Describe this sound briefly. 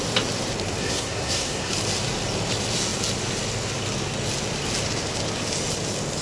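Thick steak sizzling and crackling on a hot griddle plate over a gas camping stove.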